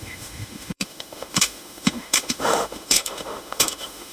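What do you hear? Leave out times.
A kutla, a short-handled Garhwali hoe, chopping into dry, stony soil.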